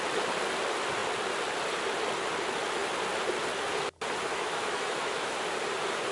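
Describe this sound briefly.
Steady rushing of a river flowing over rocks, a loud even hiss of water.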